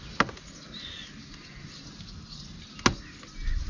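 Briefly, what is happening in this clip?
Steel bowls and plates clinking and scraping as food is moved between them by hand.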